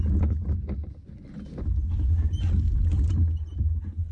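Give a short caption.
Wooden canoe hull being moved over gravel and grass, heard through a camera mounted on its deck: a loud, steady low rumble with irregular knocks and rattles.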